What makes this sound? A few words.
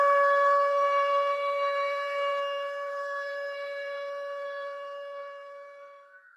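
musical note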